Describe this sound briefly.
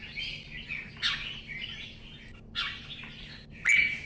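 Caged red-whiskered bulbul singing.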